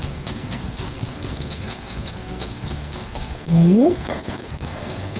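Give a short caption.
A paintbrush brushing and dabbing acrylic paint onto paper.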